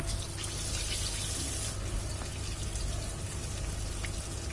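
Batter-coated chicken drumsticks deep-frying in hot oil in a kadai: a steady, dense sizzle and bubbling as more pieces go into the oil for their first fry.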